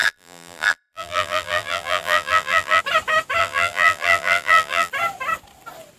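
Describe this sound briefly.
Junglefowl clucking.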